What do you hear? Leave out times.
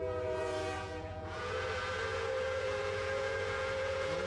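Steam locomotive whistle sounding.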